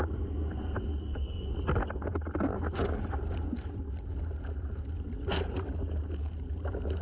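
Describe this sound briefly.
Heavy wind rumble on a boom-mounted action camera's microphone while windsurfing at speed over chop, with water spray and the board slapping on waves throughout.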